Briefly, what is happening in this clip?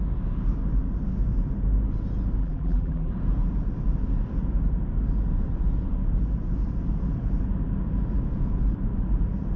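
Inside the cabin of a 2017 BMW 116d cruising on the road: the 1.5-litre three-cylinder diesel engine runs steadily under a constant low rumble of tyre and road noise.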